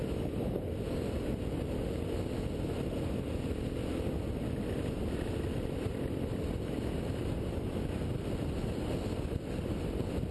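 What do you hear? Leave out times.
Motorcycle engine running steadily at road speed, under heavy wind rumble on the bike-mounted camera's microphone.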